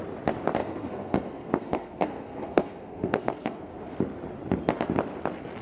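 Many fireworks going off at once: a continuous, irregular volley of bangs and pops, several a second, with no real pause.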